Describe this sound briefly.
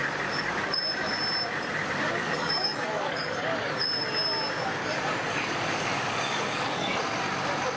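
Military Humvees and a military cargo truck driving slowly past in a parade, engines running steadily, over the continuous chatter of a sidewalk crowd.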